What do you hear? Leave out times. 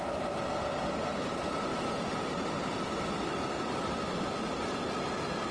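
Freight train of tank wagons rolling past.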